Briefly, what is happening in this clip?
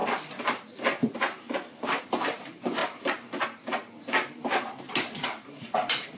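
A golden retriever pawing, nosing and scrabbling at a mat on a wooden floor.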